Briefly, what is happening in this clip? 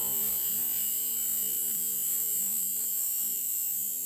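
Pressurized aerosol can rupturing inside a water-filled pressure test chamber: a loud hiss of escaping propellant that fades slowly.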